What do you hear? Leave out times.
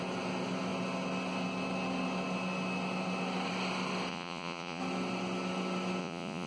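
Maslow CNC's router spindle running steadily while the bit cuts through plywood.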